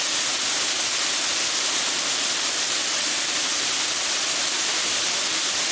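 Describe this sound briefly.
Waterfall pouring into a rock plunge pool close by: a loud, steady rush of falling water that does not change.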